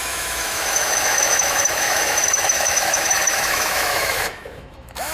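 Milwaukee cordless drill with a 5/16-inch bit drilling out a hole in a sheet-metal bracket, the bit cutting the metal with a high squeal. The drill stops just before four and a half seconds in, then spins up again briefly near the end.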